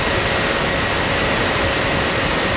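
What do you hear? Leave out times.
Radio-controlled model airplane in flight, heard from a camera mounted on the airframe.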